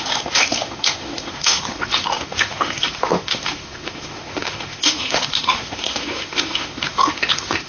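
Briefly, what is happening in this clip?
Close-up crunching and chewing of crispy fried adobo chicken feet and dynamite rolls.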